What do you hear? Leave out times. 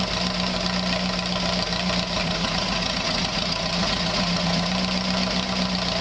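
Air-cooled flat-four engine of a VW Beetle running steadily at fast idle on hydrogen alone, its gasoline line disconnected, with all four cylinders firing.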